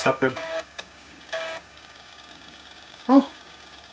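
A laptop floppy drive working briefly while setup reads from the disk: a short mechanical buzz about one and a half seconds in, between short spoken exclamations.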